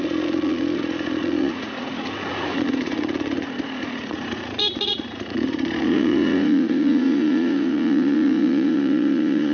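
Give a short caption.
2021 KTM 300 XC-W TPI single-cylinder two-stroke engine running through an FMF spark-arrestor muffler, the throttle opening and closing again and again so the pitch keeps rising and falling.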